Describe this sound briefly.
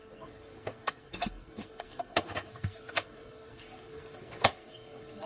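Hard plastic clicks and knocks as the bowl and lid of an electric food processor are fitted.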